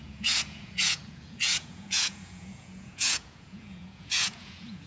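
Aerosol spray paint can hissing in six short bursts, unevenly spaced, as paint is dabbed through a stencil.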